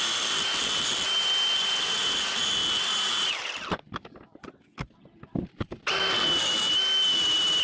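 Electric grinder grinding notches into a car's steering rack with a steady high whine for about four seconds. It stops for a couple of seconds, with a few clicks and knocks, then grinds again, its pitch dipping briefly once.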